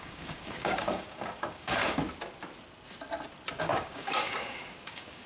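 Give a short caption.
Handling noise: scattered clicks and knocks of plugs and wiring being handled on a workbench.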